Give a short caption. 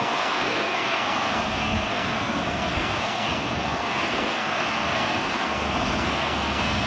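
Airbus A380 prototype's four Rolls-Royce Trent 900 turbofans running at taxi power, a loud, steady jet whine and hiss as the airliner rolls slowly along the taxiway.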